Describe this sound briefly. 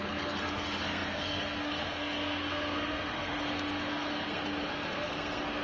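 Four General Electric CF6 turbofan engines of a Qantas Boeing 747-400ER running as the jet rolls down the runway, heard from across the airfield: a steady rumble with a steady hum through it.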